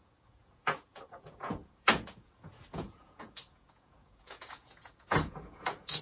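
Objects being handled on a workbench: a series of irregular knocks and clinks, coming thicker near the end, some leaving a short high ring.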